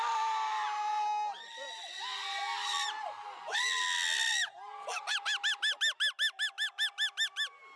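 Men yelling: several long, high-pitched held shouts, then a rapid warbling yell of about five pulses a second from about five to seven and a half seconds in.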